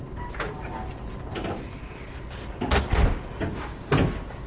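A door being handled: a few scattered clicks and knocks, the loudest a quick pair of sharp clicks about three seconds in, as of a handle and latch being worked.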